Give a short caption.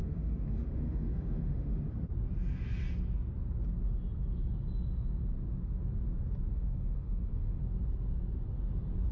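Car driving along a highway: steady low rumble of road and engine noise.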